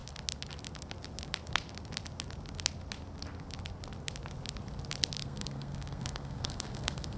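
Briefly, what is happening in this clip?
Fire burning, with frequent sharp crackles and pops over a faint low hum.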